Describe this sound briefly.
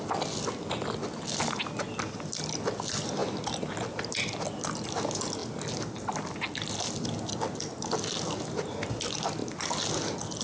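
Close-miked eating: a person chewing and crunching food with many small irregular clicks, and fingers mixing rice and curry on a metal plate.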